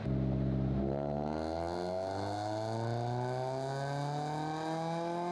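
Single-cam Honda four-cylinder engine making a wide-open-throttle pull on a chassis dyno. It jumps in loudness about a third of half a second in, then its pitch climbs steadily as the revs rise under load.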